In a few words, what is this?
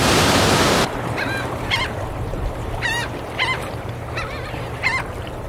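bird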